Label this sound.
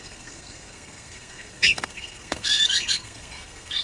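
parrot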